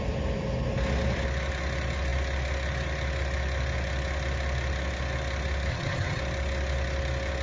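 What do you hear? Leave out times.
JR 381-series electric limited-express train moving slowly along a platform.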